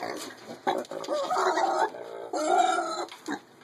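Baby miniature pigs calling while feeding: two drawn-out squealing calls, the first about one and a half seconds in and the second after a short gap, with short clicks in between.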